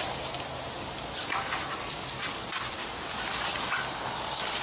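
A few sharp snaps and rustles as a basket fruit picker on a pole works through the branches and leaves of an ackee tree. Under it runs a steady, high-pitched insect note that breaks off now and then.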